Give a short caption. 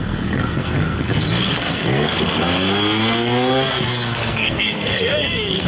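Small trials motorcycle running.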